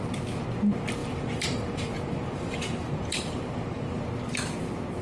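Eating and utensil sounds: wooden chopsticks clicking lightly against a glass bowl of cold noodles and a plate of kimchi, a dozen or so faint ticks spread out, with quiet chewing. One brief low thud about half a second in, over a faint steady hum.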